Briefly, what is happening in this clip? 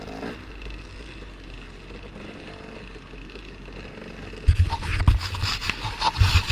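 Steady low background noise.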